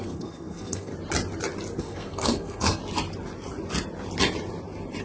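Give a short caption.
Kitchen knife cutting through a pink salmon along its backbone and scraping on the plastic cutting board.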